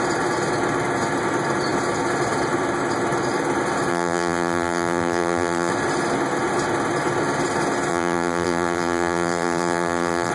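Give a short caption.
Film projector running steadily, its motor and film mechanism making an even, unbroken mechanical noise.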